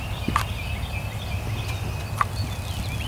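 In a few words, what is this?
bird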